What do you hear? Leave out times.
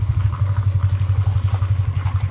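Yamaha Exciter 150 motorcycle's single-cylinder engine running with a steady low pulse.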